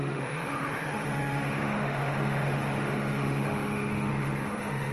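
Helicopter flying low overhead, its rotor and engine giving a steady drone with a low hum.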